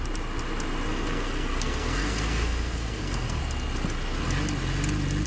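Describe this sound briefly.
Exomotive Exocet kit car's engine heard through its side exhaust while driving.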